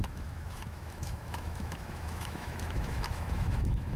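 Hoofbeats of a Quarter Horse mare loping on arena sand: dull thuds with sharp clicks at an uneven rhythm, the heaviest thuds just after the start and near the end, over a low rumble.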